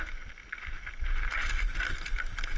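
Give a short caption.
Mountain bike rolling fast downhill on a gravel road: wind rushing over the microphone, tyres crunching on gravel and the bike rattling, with scattered clicks and knocks.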